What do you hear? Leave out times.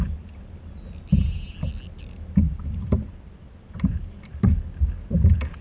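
Choppy lake water slapping and knocking against a kayak's hull in irregular thumps.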